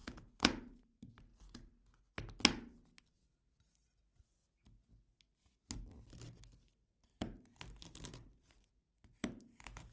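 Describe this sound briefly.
A large kitchen knife chopping a dark chocolate bar on a wooden cutting board.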